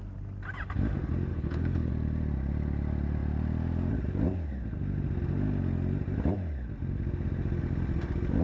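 Yamaha sport motorcycle engine running at low speed while the bike rolls along. The revs rise just over half a second in, then swing up and back down three times, about two seconds apart.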